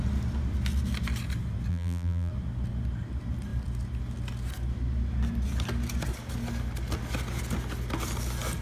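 Paper instruction leaflet rustling and crackling as it is handled and spread out, in several short spells, over a steady low hum.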